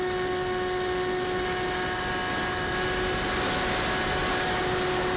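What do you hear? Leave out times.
Multiplex EasyStar II's electric motor and pusher propeller spinning up at launch.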